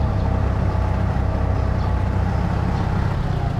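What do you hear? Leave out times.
Coach engine running with a low rumble and a steady whine as the bus pulls away.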